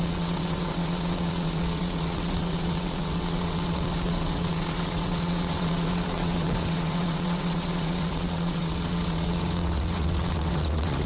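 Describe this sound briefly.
XLPower 520 RC helicopter heard from its onboard camera.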